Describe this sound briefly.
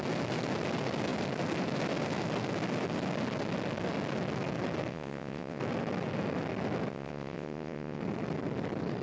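Steady rush of wind-tunnel airflow at roughly 28 to 52 mph, buffeting an umbrella whose canopy is blown inside out.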